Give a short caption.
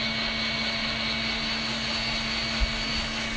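A motor-driven household appliance whirring loudly and steadily.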